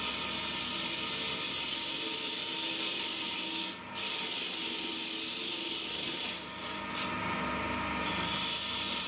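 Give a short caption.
Wood lathe running steadily while a spindle gouge cuts a spinning wooden bracelet blank, a hissing scrape that comes in repeated long passes.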